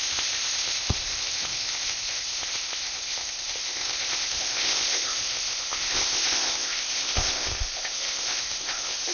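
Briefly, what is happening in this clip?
Soya chunks hissing and bubbling in a kadai of hot water on a gas stove.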